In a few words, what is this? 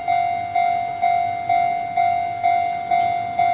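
crossing bell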